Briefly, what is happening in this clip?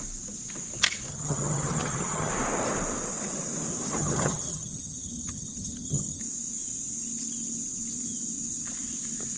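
Steady high-pitched insect chorus, with a few sharp knocks and clicks.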